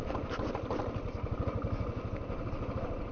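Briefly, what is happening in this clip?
A vehicle's engine running steadily while driving, with a fast, even throb.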